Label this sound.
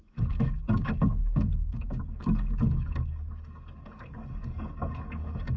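cast net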